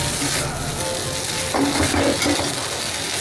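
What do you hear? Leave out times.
Idli pieces frying in oil and ghee in a pan, sizzling steadily.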